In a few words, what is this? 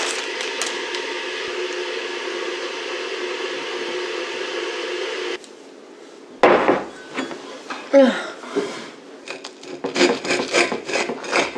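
cutlery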